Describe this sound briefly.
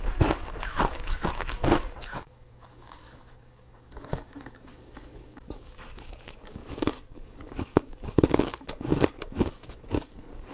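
Close-miked biting and chewing of hard frozen ice.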